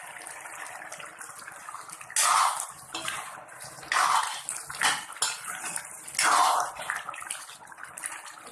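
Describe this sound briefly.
A thick curry of colocasia and chicken simmering and bubbling in a kadai on the stove. A metal spoon scrapes and knocks against the pan as it is stirred.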